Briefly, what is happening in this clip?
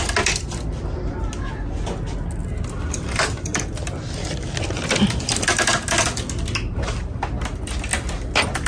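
Scattered clicks, taps and knocks of wooden slats being handled as a wooden shipping crate is taken apart.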